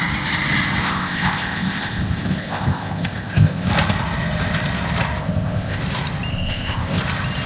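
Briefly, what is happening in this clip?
Kubota compact track loader's diesel engine running at high throttle as its forestry mulcher head grinds through brush, the shredding noise rising and falling.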